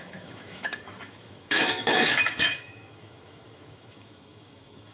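Light clinks as apple and pear slices are tipped from a colander into a steel pot. About one and a half seconds in comes a loud clatter of kitchenware lasting about a second.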